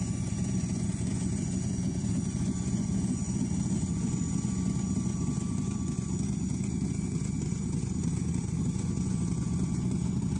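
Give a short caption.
Boss Hoss trike's V8 engine idling steadily, with a deep, even exhaust note and no revving.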